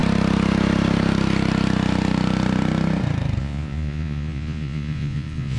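Small engine of a cyclekart built as a replica of the 1929 Bob Gerard Riley Special, running steadily as the kart pulls away. After about three seconds it fades and wavers as the kart drives off down the driveway, then grows a little stronger again near the end.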